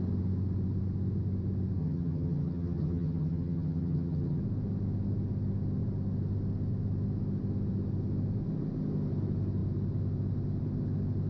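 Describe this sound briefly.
Cirrus SR22 Turbo's six-cylinder piston engine and propeller droning steadily as heard inside the cabin, at reduced power for the landing approach.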